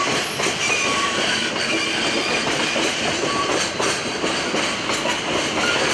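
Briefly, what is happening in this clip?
Container wagons of a departing freight train rolling past, their wheels clattering steadily over the rail joints.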